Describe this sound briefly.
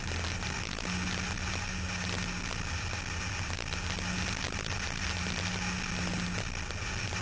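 Car engine running at a steady cruise with a low drone, its pitch wavering slightly, under constant wind rush on the microphone from an open cockpit.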